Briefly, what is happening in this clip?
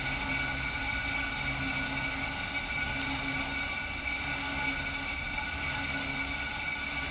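Diesel engines of two tugboats running in a steady drone with a high whine over it.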